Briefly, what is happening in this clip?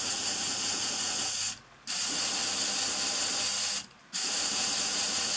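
Small fischertechnik electric motors and their plastic drive trains running with a steady whir.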